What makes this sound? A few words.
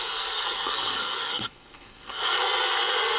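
radio static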